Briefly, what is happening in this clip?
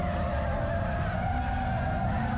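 Drift car sliding through a corner, its tyres squealing with a pitch that wavers up and down over the sound of its engine.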